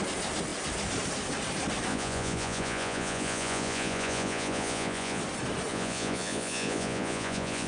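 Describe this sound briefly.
Steam locomotive 621, a South Australian Railways 620-class 4-6-2, working hard up a steep 1-in-45 grade, its exhaust beating from the chimney, heard from an open carriage window together with the rhythmic clatter of the carriage wheels over the rail joints. The sound is loud and steady throughout.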